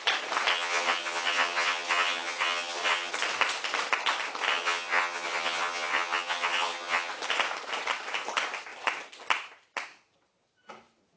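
Lecture-hall audience applauding: dense, steady clapping that stops about nine and a half seconds in.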